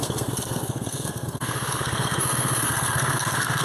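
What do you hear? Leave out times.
Walk-behind tractor engine running steadily.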